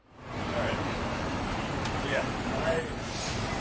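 Steady city street traffic noise, with faint voices of people talking.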